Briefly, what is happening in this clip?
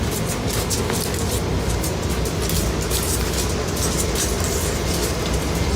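Small, faint, irregular clicks of a corgi's claws on a concrete floor as it walks.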